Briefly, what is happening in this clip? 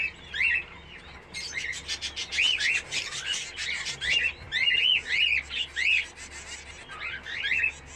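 Zebra finches calling: short, repeated chirps in quick bursts, with brief pauses between the bursts.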